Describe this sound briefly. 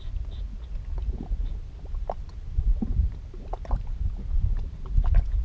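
Wind buffeting an outdoor microphone, a rumbling, gusting low roar. Scattered small clicks and knocks come from handling a fishing hook, line and catch.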